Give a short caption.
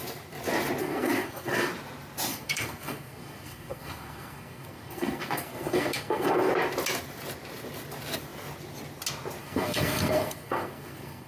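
Socket wrench on a long extension working a bolt on the underside of a car engine: scattered metal clicks and several short bursts of clicking and clinking.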